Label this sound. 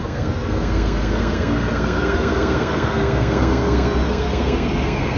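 truck engine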